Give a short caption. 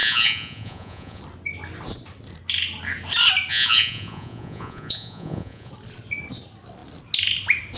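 A flock of cucak keling (Asian glossy starlings) calling.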